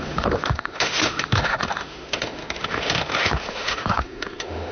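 Handling noise: a run of irregular clicks, taps and rustles as objects are moved about close to the microphone, stopping a little after four seconds, after which a faint low hum is left.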